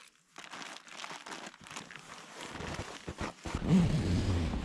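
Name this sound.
plastic bag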